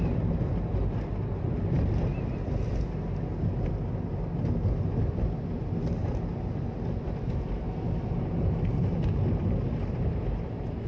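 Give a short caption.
Cabin of a car driving through a sandstorm: a steady low rumble of road and engine with wind noise.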